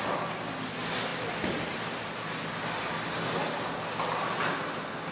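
Steady rumble of a busy bowling alley: bowling balls rolling down the wooden lanes, with a constant low hum and a faint knock about one and a half seconds in.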